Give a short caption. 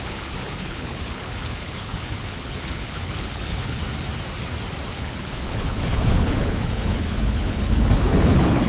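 Steady rain during a thunderstorm.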